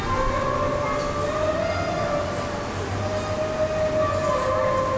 Rotterdam, Schiekade
recording from my balcony. with somebody playing soprano saxophone and distant sounds from the annual rotterdam city race.